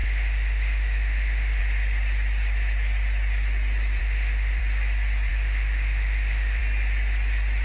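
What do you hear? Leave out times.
Boat engine running steadily at sea: a constant low drone with a steady hiss over it.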